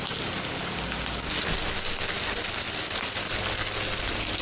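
Breaded fish pieces frying in hot oil in a skillet: a steady sizzle that grows louder about one and a half seconds in, with a few sharp ticks.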